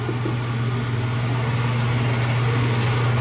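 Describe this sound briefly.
Steady low hum of room background noise, with a faint even hiss above it and no distinct events.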